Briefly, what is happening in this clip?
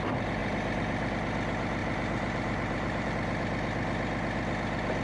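Caterpillar D8T dozer's C15 six-cylinder diesel running steadily while the hydraulic ripper is worked.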